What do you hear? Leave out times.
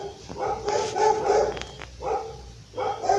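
A dog barking repeatedly in short runs of two or three barks.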